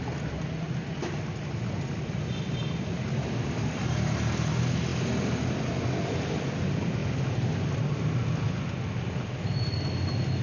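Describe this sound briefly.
Street traffic heard from a moving bicycle sidecar: motorcycles and motorcycle tricycles running and passing over a steady low rumble of the ride.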